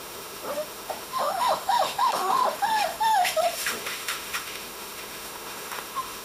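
German Shepherd puppy whining faintly: a run of short, high calls that slide up and down from about one and a half seconds in for two seconds, then a few more near the end, with a few light clicks among them.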